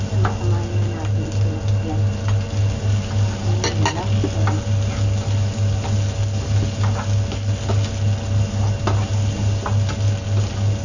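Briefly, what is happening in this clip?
Food sizzling in hot oil in a nonstick frying pan as a plastic spatula stirs and scrapes it: first garlic, shallots and ginger.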